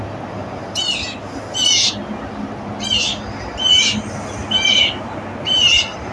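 A bird calling: six short, harsh, raspy calls, roughly one a second, over faint outdoor background noise.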